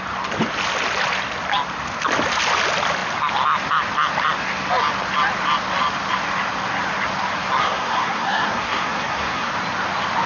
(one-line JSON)
{"title": "Almada, Portugal - Ducks", "date": "2017-04-14 17:18:00", "description": "Ducks and swans @ garden, Almada. Recorded with Zoom H6 XY stereo mic.", "latitude": "38.66", "longitude": "-9.17", "altitude": "12", "timezone": "Europe/Lisbon"}